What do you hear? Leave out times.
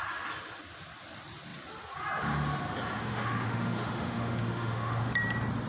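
Background ambience with faint voices.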